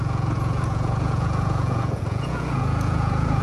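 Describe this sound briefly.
Motorcycle engine running with a steady, fast low pulse.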